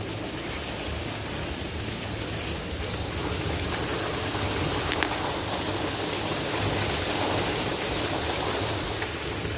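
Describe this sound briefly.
Steady rain falling, with a few scattered drop ticks and a low rumble underneath that swells and fades.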